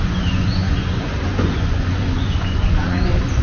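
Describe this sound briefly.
Outdoor garden ambience: faint, scattered short bird chirps over a low steady hum.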